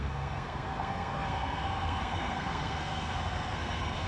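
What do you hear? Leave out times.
Road traffic: a steady low rumble of vehicles.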